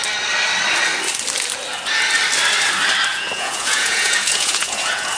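High, drawn-out animal calls overlapping one another, with short crackles of reeds and brush through them.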